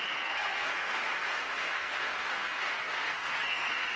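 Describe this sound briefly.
Concert audience applauding steadily, a dense even clapping, with a few brief high tones cutting through now and then.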